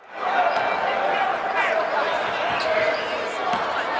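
Game sound from a basketball game on a hardwood court in a large arena: the ball bouncing as it is dribbled, over a steady mix of players' and spectators' voices calling out. The sound fades in over the first half second.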